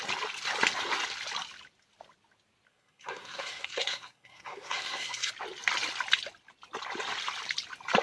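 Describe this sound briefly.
Muddy stream water splashing and sloshing around a person wading thigh-deep and groping through it with their hands while fishing by hand.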